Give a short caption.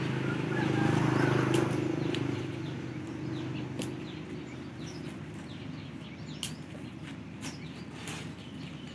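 Small birds chirping outdoors.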